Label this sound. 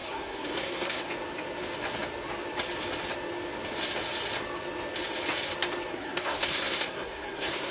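scraping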